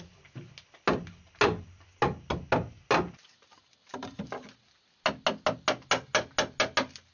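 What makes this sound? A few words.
hammer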